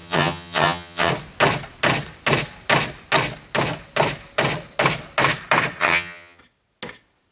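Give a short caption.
Hammer driving nails into wooden roof battens.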